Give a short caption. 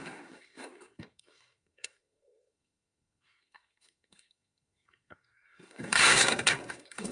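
Rustling and scattered clicks from handling close to the microphone.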